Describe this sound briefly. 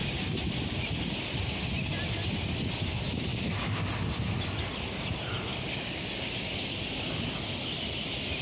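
A huge flock of starlings calling overhead: thousands of overlapping chirps and whistles blend into one steady, high-pitched chatter.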